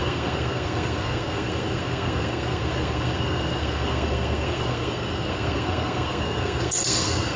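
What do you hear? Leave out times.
Steady mechanical hum of an indoor pool room, with a faint high whine.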